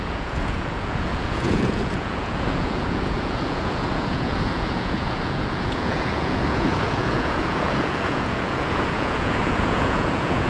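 Steady wind noise on the microphone over ocean water lapping, with no separate events standing out.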